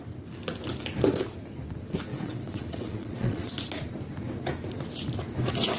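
A cardboard shipping box being pulled and torn open by hand: irregular tearing, scraping and rustling of the cardboard, louder about half a second in and again near the end.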